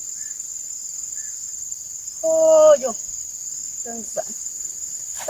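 Steady high-pitched drone of insects in the surrounding vegetation. A person's short call rises above it about two and a half seconds in, and there are brief bits of voice near the end.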